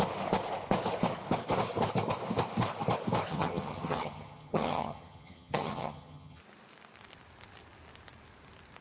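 A rapid volley of gunshots, several a second for about four seconds, followed by two single shots about a second apart, picked up at a distance by a doorbell camera's microphone.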